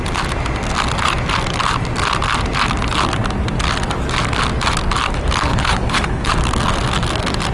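A 3x3 Rubik's cube being twisted by hand, its plastic layers clicking and clacking in quick, irregular runs of turns.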